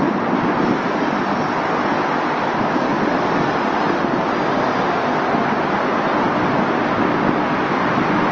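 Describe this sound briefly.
Steady traffic noise from a busy multi-lane road: a continuous wash of passing cars and engines.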